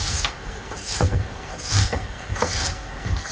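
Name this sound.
broom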